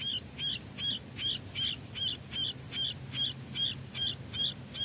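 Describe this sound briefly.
Yellow-vented bulbul nestlings begging for food.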